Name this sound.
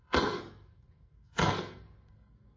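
gunshot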